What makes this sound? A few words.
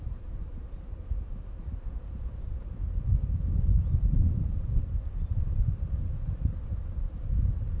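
wind noise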